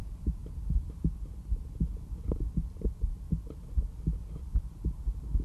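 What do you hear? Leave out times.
A resting adult heart heard through a stethoscope pressed over the aortic area.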